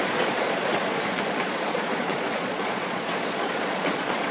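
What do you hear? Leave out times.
Eating sounds from a khichdi meal eaten by hand.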